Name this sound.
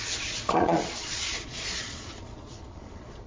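cloth wiping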